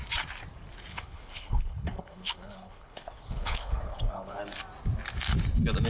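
Scattered short clicks and knocks of metal caravan jockey-wheel parts being handled, with a voice speaking in places.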